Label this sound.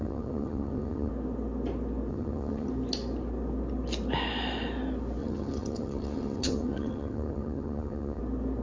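room tone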